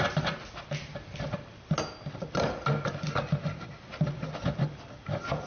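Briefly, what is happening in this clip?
Hands working the oiled piston and rings into the cylinder of a small Honda four-stroke engine without a ring compressor, turning the crankcase assembly.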